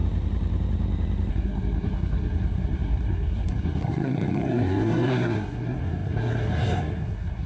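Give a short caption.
Polaris RZR side-by-side engine idling with a steady, pulsing low rumble.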